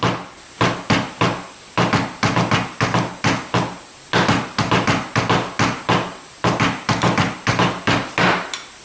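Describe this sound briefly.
Fluffy-headed pipe-band tenor drum mallets striking in the drum salute's tenor rhythm.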